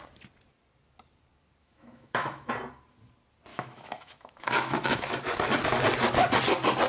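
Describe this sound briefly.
A knife sawing and scraping through a corrugated cardboard pizza box lid and the pizza beneath it, in separate strokes.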